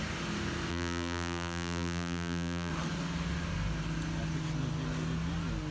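Off-road 4x4 engine running hard under load, its pitch rising and falling, as the vehicle tries to force its way through a bog.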